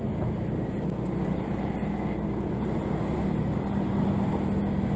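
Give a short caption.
Motorbike engine running steadily while riding, with wind and road noise on the microphone.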